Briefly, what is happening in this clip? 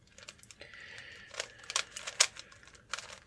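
Rubik's 3x3 speed cube being turned rapidly during a timed solve: fast runs of plastic clicks and clacks as the layers snap round, broken by short pauses while the solver looks at the cube.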